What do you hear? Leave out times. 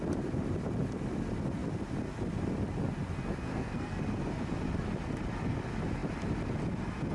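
Wind buffeting the microphone: a steady, gusty low rumble with no distinct events, over the general background noise of an airport.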